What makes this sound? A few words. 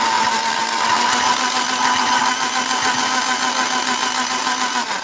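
mixer grinder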